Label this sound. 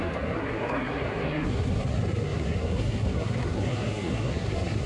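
river water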